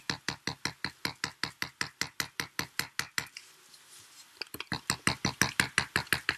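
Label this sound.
paint dabbing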